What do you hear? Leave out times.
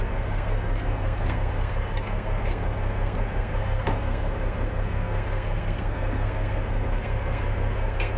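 Diesel engine idling steadily, with intermittent gritty scraping and rubbing as loose dirt and stones are brushed off a dump truck's tailgate by hand.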